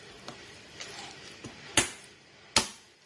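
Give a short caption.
Scattered knocks and taps as raw chicken is handled on a plastic cutting board.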